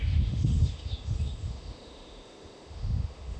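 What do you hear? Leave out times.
Eurasian skylark singing: short, high warbling phrases repeating throughout.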